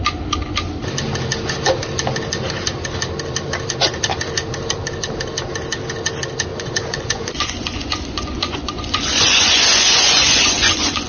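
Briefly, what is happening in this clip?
Mechanical dial timer of an electric sandwich maker ticking steadily.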